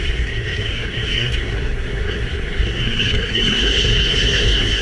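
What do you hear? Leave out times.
Wind rushing over an action camera's microphone while sliding downhill, mixed with edges scraping over packed snow.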